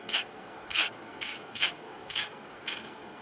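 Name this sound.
spray can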